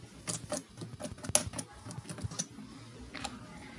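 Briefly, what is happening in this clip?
Typing on a computer keyboard: faint, irregular keystroke clicks, with a couple of soft low thumps among them.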